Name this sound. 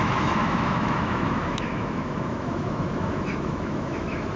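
jet aircraft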